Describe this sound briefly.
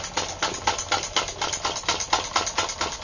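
Small vacuum (flame-licker) engine of a model car running steadily on its alcohol lamp: a rapid, even mechanical clatter.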